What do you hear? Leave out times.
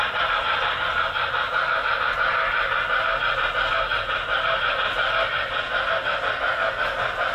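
Model Norfolk & Western Y6b Mallet steam locomotive running on a layout while shoving a string of ore cars: a steady chuffing and running sound with an even, rapid pulse.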